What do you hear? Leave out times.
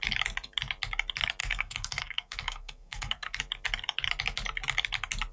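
Fast, continuous typing on a TES68 budget mechanical keyboard kit.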